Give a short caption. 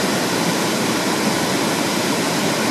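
Steady rush of flowing water, an even noise that holds level throughout.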